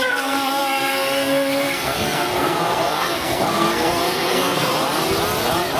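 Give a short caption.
Small two-stroke engines of several radio-controlled 4WD off-road racing buggies revving up and down as they lap the track. Their overlapping pitches keep rising and falling with throttle.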